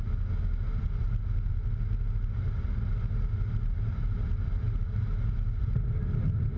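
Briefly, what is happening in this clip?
Steady in-flight cockpit noise of a Cessna Citation X business jet: a constant low rumble with a faint steady whine above it.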